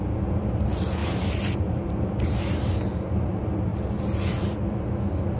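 A brush raked in repeated strokes across dyed fur fabric, smoothing it out, each stroke a short hiss coming roughly once a second. A steady low hum runs underneath.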